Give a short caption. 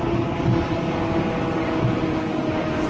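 Fire engines passing in a parade, their engines running under a siren that winds down.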